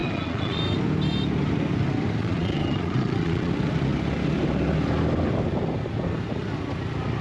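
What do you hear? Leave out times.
Yamaha R15M and surrounding motorcycles running in slow, crowded city traffic, a steady mix of engine and road noise.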